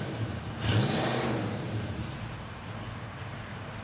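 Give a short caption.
1968 Ford Mustang's freshly rebuilt 289 V8 running through its dual exhaust.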